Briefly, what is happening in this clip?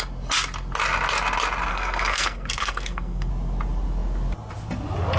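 Die-cast toy ambulances handled in a cardboard box: many small metal-and-plastic clicks and clinks.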